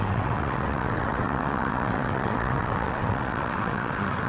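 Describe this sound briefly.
Street traffic noise: cars passing by in waves.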